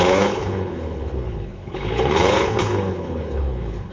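Off-road 4x4 engine revving in surges, one at the start and another about two and a half seconds in, its pitch climbing and dropping back each time.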